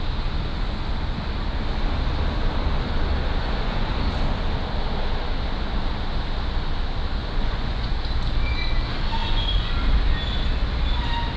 Small square outside the station, Traffic sound